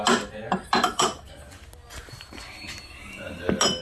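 Small glass espresso cup being set down and shifted under the portafilter on a scale: several sharp clinks and knocks of glass against the machine and tray, the loudest near the end.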